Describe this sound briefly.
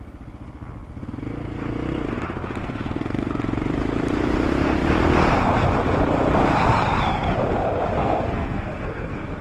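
Onboard sound of a racing vehicle's engine on a dirt track, pulling hard several times and easing off between pulls.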